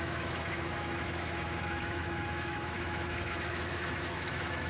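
Tractor engine running steadily under load while pulling a disc harrow through cultivated soil, a constant drone with no change in revs.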